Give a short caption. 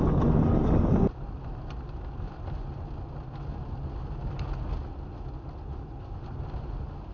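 Car cabin noise picked up by a dashcam microphone.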